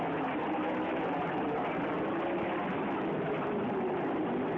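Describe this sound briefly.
A field of sprint cars racing on a dirt oval, their V8 engines running loud and constant, many engine pitches overlapping and rising and falling as the cars circle the track.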